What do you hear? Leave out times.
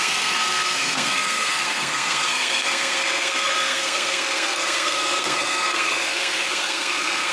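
Roomba robot vacuum running steadily on pool-table felt, a continuous motor-and-brush whir with a steady whine. A few short, sharp clicks are scattered through it.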